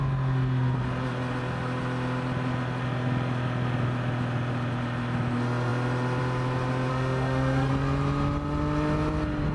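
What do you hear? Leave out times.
Triumph Street Triple 765 RS's three-cylinder engine under way from the rider's seat.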